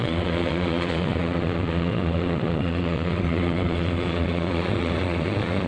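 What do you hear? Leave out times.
Steady engine hum and road noise of moving traffic, heard from close behind an intercity coach bus.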